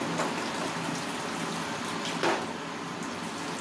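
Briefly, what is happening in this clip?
Tap water running steadily into a sink.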